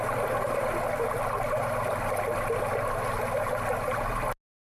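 Steady running water, a low babble and trickle, which cuts off abruptly about four and a half seconds in.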